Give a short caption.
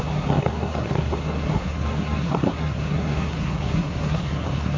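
Steady engine drone and road noise from a moving vehicle at cruising speed, with a few brief rushing whooshes.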